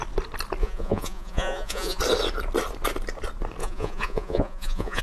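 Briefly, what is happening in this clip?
Close-miked eating sounds: wet chewing and mouth noises with many small sharp clicks, as pieces of food are taken with chopsticks from a bowl of spicy soup and eaten.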